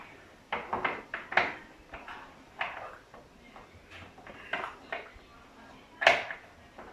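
Metal spoon scraping and knocking inside a small box of paprika as it is dug out: an irregular run of light clicks and scrapes, the two loudest near the end.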